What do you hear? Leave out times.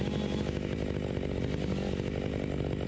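Two-stroke chainsaw cutting the face notch into a large Douglas fir at full throttle, its pitch sagging and recovering under load.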